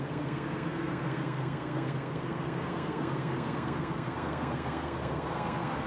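A steady mechanical hum with a rushing noise over it, holding even throughout.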